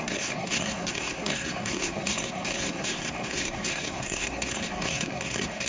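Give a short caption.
Laser engraving machine running as it engraves a line of text into wood.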